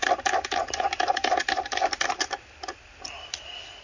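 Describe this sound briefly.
A screwdriver and small screws clicking and scraping against the iMac's metal chassis and logic board as the motherboard screws are refitted. Two spells of quick clicks.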